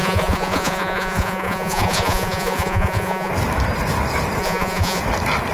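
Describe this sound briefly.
Two dogs scuffling and stepping about over stony ground and brush in play, a scatter of soft thuds, ticks and rustles.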